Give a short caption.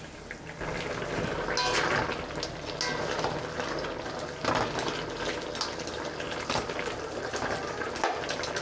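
Curry of crane meat boiling in a large aluminium pot: a steady soft bubbling hiss.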